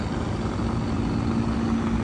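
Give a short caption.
1/10-scale RC crawler trucks running, the whine of their electric motors and geared drivetrains rising and falling as they crawl over loose dirt.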